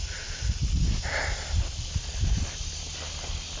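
Outdoor field ambience: uneven low wind rumble on the microphone under a steady faint high hiss, with a brief soft rustle just over a second in.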